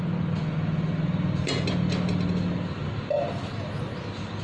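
Steady low machine hum, with a single sharp click about one and a half seconds in.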